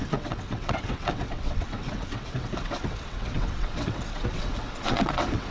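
Holden Cruze gear knob being screwed by hand onto the threaded manual gear lever: a run of small irregular clicks and rustles, with a slightly busier cluster about four and a half seconds in, over a low rumble.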